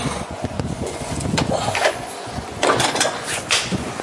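Metal muffin tin slid onto an oven rack and the rack pushed in, giving a series of clunks and knocks, ending with a sharp knock a little before the end as the oven door shuts.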